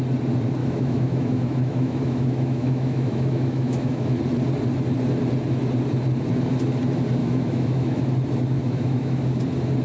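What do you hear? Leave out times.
ATR 42-600 turboprop engines and propellers heard from inside the cabin while the aircraft taxis. It is a steady, even drone with a strong low hum that does not rise or fall.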